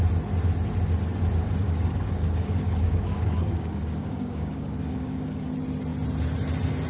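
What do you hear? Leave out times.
Tugboat's engines running steadily underway, a deep, even drone, over the rush of the churned-up wake.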